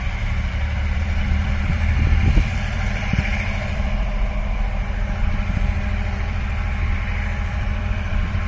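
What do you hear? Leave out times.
Diesel engine idling steadily: a low, even hum with a few steady tones over it.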